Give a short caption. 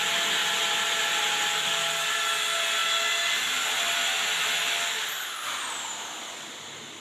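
Corded electric drill boring two holes into a wall.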